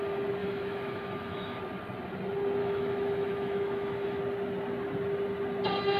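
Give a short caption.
Spindle of a three-head CNC router whining steadily as its bit engraves a wood door panel.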